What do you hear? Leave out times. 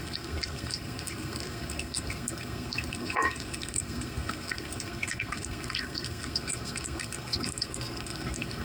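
Two cats eating wet food (salmon chunks in gravy) from saucers.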